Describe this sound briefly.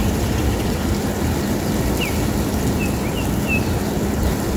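Steady rain falling on a street and lawns, an even hiss.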